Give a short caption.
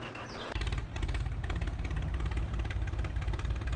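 Birds chirping in short gliding calls.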